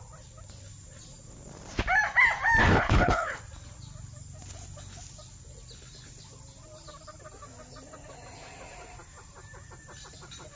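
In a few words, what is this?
rooster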